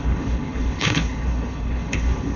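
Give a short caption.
A glass beer mug set down on a table.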